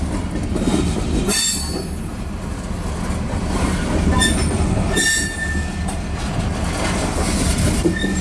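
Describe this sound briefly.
Covered hopper cars of a grain train rolling past: a steady rumble of steel wheels on rail, with short high-pitched wheel squeals coming and going.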